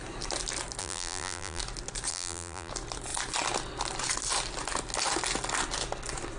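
Foil trading-card pack being torn open and crinkled in the hands, with irregular crackles of the wrapper throughout, loudest a little past the middle.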